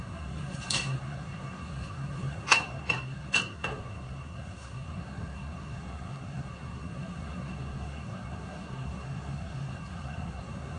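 A steady low hum, like a machine or fan running, with a few light clicks and taps from handling things on the counter, one about half a second in and four between two and a half and three and a half seconds in.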